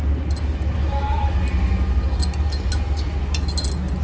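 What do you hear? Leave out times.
Steel spoon and ladle clinking against a pan and plate as the tadka tempering is spooned over the dhokla, a handful of separate sharp clinks over a steady low hum.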